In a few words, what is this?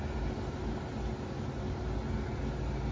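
machinery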